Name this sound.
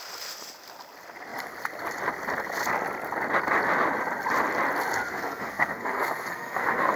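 kayak splashing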